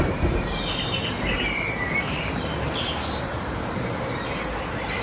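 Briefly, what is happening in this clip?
Outdoor garden ambience: small birds chirping and singing over a low rumble.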